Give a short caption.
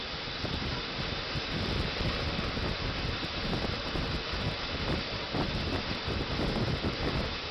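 Rhaetian Railway train running on the curve, heard from an open carriage window: a loud, steady rush of wind buffeting the microphone over the rumble of wheels on rails.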